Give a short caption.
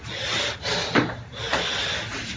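A person doing burpees on a rubber gym floor.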